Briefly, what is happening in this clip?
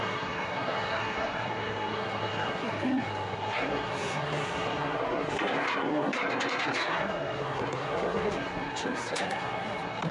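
Steady outdoor background noise with a low hum.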